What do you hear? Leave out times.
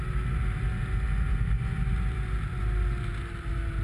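Snowmobile engine running at speed, with heavy wind rush on the microphone.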